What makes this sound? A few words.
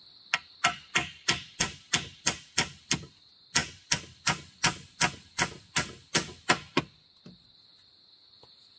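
tool strikes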